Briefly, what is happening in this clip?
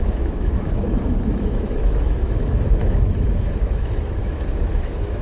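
Steady low rumble of wind on the microphone and tyre noise from a bicycle in motion, with a couple of faint clicks.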